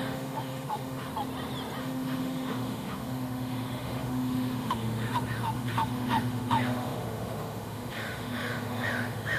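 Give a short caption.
Frogs croaking.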